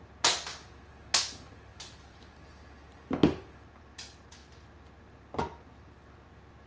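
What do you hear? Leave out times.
Wire strippers cutting and working the ends of 10-gauge copper conductors: a series of about nine sharp snaps and clicks at irregular intervals.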